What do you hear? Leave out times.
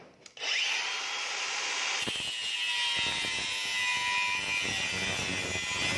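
A few light clicks and knocks of tools being handled.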